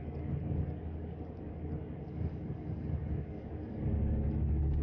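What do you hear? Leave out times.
Road noise from a car driving at speed on an expressway.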